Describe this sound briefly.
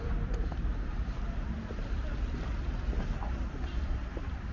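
Outdoor street ambience: a steady low rumble with an even background hum of activity and a few light clicks.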